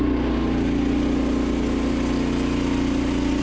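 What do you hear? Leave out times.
Off-road riding lawn tractor's small engine running hard while driving.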